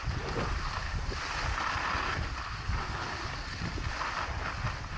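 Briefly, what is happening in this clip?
Skis sliding and scraping over packed snow.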